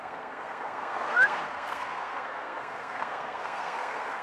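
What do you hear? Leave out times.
Steady street-traffic noise from passing cars.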